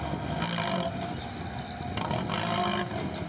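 Hino Dutro dump truck's diesel engine revving in two bursts, each about a second long, as the truck strains bogged in soft, sunken ground.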